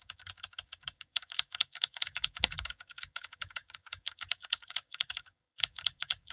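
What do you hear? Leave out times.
Typing on a Redragon mechanical keyboard.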